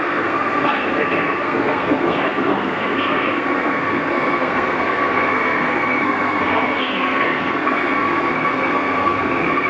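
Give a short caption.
Running noise inside a Berlin U-Bahn G1/E subway car travelling through the tunnel: a steady rumble with a whine on top.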